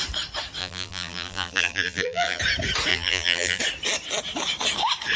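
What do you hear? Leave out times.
Rhythmic, beatbox-like vocal sounds mixed with snickering laughter, a quick even pattern of short strokes.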